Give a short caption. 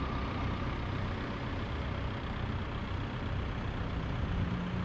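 City street traffic: a steady low rumble of passing cars and heavier vehicles, with no clear single event standing out.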